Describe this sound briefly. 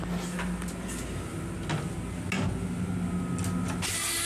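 Steady hum and running noise of a Long Island Rail Road M7 electric railcar, heard inside its small restroom, with scattered clicks and knocks.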